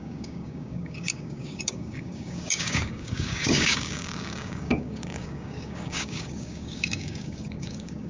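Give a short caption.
A 10 mm wrench clicking and scraping on the steel bolts of a Yamaha outboard's water pump housing as they are loosened.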